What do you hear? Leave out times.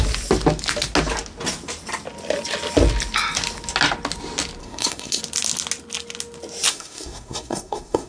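Plastic snack wrapper crinkling and rustling as it is handled and opened.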